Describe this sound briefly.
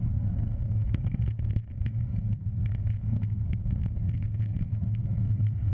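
A road vehicle running at a steady, constant speed: a continuous low engine and road drone that neither rises nor falls.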